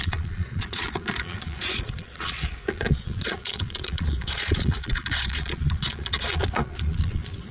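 Ratchet and socket clicking, with metal tools clinking, as a spark plug is worked loose from a small lawn mower engine. The clicks are sharp and irregular, over a low rumble.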